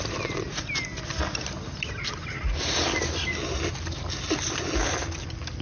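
A person slurping noodles from a bowl of noodle soup with chopsticks: noisy slurps at the start, around two and a half seconds in, and again about four and a half seconds in, with small clicks between them.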